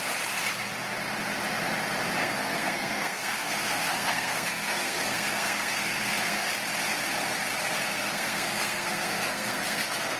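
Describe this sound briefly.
Bandit tow-behind brush chipper running loud and steady as branches are fed in and chewed into wood chips.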